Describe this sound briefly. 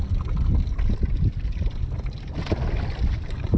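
A stream of water pouring from a bass boat's hull outlet into a mesh fish-weigh bag, splashing through the mesh, with wind buffeting the microphone.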